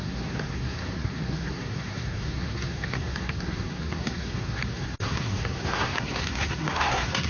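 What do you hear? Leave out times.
Soft wet taps and squishes of hands laying and pressing pieces of cooked fish roe into a pan of thick sauce, with a faint steady high-pitched hum underneath.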